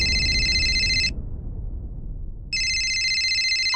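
Telephone ringing twice, each ring a steady, bright trill lasting over a second, over the fading low rumble of the preceding boom. A short click right at the end as the call is answered.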